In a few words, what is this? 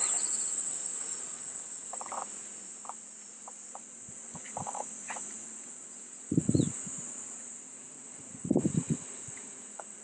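cicada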